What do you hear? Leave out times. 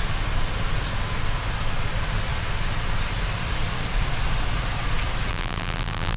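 Outdoor rural ambience.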